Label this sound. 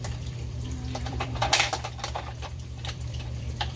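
canister filter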